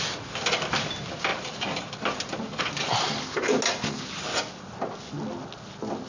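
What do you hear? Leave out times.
Irregular clicks and knocks of hand tools and cables being handled during wiring work.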